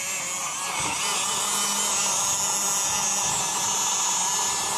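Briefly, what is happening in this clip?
Small battery-powered portable USB blender's motor running steadily with mandarin juice in the jar, a steady whirring hum.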